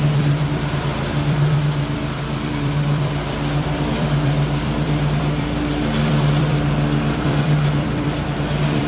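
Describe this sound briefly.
Ariens Ikon zero-turn riding mower running steadily with its blades cutting grass: a constant engine hum with a slight pulse, over the rush of the mower deck.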